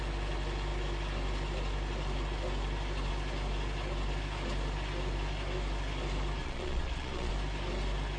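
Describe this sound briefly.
Engine running steadily at a constant speed, a low drone.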